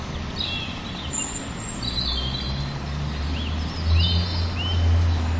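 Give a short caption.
Outdoor nature ambience.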